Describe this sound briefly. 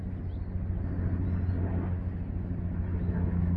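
Steady low hum of a motor over a continuous rushing background noise.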